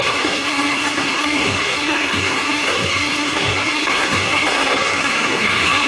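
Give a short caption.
Countertop blender running steadily, blending the pisco sour mix with freshly added ice to chill it, with a steady hum and irregular low knocking through it.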